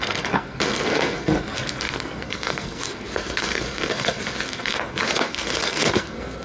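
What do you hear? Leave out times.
Bubble-wrap packaging crinkling and crackling as a parcel is unwrapped by hand.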